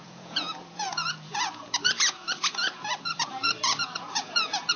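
Green plush bunny squeak toy squeaked over and over by a dog playing with it: quick short squeaks, several a second, each with a wavering, bending pitch.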